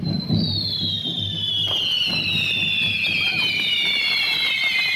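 Correfoc fireworks (carretilles on a devil's fork) spraying sparks, hissing with a long whistle that falls slowly in pitch. A sharp crack comes about two seconds in.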